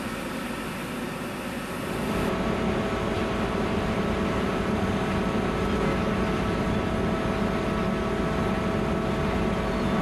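Steady machinery hum of a ship's engines and ventilation, heard on the ferry's deck, with a few constant tones over a low rumble. It grows louder and fuller about one and a half seconds in.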